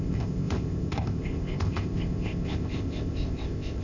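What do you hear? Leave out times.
Steel tube expander being worked back and forth by its arm inside a trumpet's main tuning slide outer tube, stretching the loose brass tube to a snug fit.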